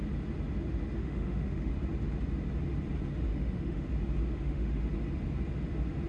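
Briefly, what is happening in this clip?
Boeing 737-800's CFM56-7B jet engines at taxi power, heard from inside the cabin. A steady low rumble with a faint high whine held at one pitch.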